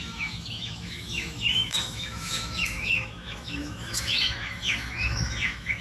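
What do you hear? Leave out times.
Small birds chirping and calling, many short chirps, with a low rumble that swells now and then.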